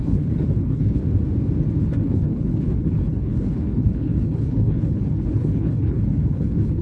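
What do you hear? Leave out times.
Steady low rumble inside the cabin of a Boeing 737-800 on final approach with flaps extended: engine and airflow noise, even throughout with no separate events.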